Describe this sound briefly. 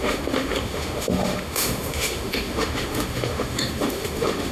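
Close-miked eating: chewing and wet mouth sounds from someone eating spicy braised fish, with frequent short sharp clicks of chopsticks against the bowl.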